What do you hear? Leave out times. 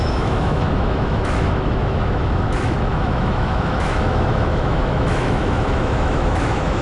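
Steady road and traffic noise from a moving vehicle in city traffic: a continuous low rumble of engines and tyres.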